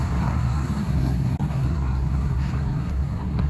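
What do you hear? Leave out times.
A steady low engine rumble, with a few faint short clicks over it.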